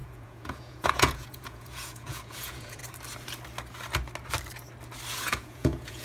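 Game cards and a cardboard box being handled as decks are put back into the box: scattered taps and knocks with cards rubbing and sliding, and a longer scraping rustle about five seconds in.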